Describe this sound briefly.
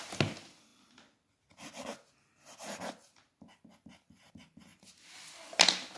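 Drawing tools being worked on paper on a drawing board: a plastic set square and a long ruler slid and set down, with pencil strokes, in irregular bursts of scraping and knocking.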